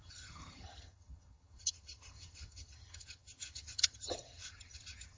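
A knife blade cutting and scraping into birch bark on a log, a faint run of short scratchy clicks that comes thicker from about one and a half seconds in.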